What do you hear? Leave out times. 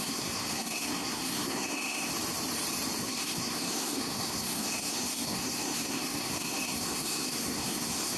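Horizontal band sawmill running steadily as its blade rips lengthwise through a long neem log, a continuous machine noise of motor and blade in the wood.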